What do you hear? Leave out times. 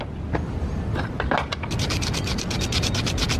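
Sandpaper scrubbing the electrodes of a small-engine spark plug to clean off a thick layer of oxide. Two loud, rough rubs come first.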